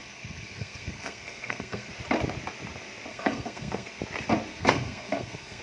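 Cardboard box being opened by hand: the flaps are lifted and pulled back with scraping and irregular knocks of cardboard. A few knocks stand out, the loudest about four and a half seconds in.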